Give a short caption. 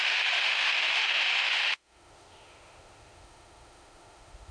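Railroad scanner radio static: loud hissing bursts that cut in and out several times.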